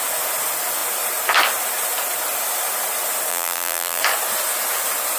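Two light clicks of small metal carburetor parts being handled and set down on a workbench, the louder about a second in and a fainter one about three and a half seconds in, over a steady background hiss.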